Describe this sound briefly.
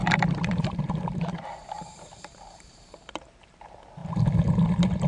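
Scuba diver breathing through a regulator underwater.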